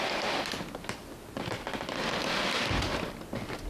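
Cardboard shoeboxes rubbing, tapping and knocking against each other as one box is worked out of a tall, leaning stack, with scattered sharp taps and a low thump about three seconds in and another near the end.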